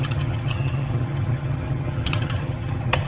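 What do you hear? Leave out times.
Scattered clicks of computer keyboard keys being pressed while a manual page is scrolled in a terminal, over a steady low hum.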